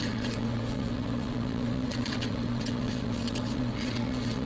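Garlic powder being shaken out of a spice jar through its sifter lid: several short bursts of shaking at irregular intervals, over a steady low hum.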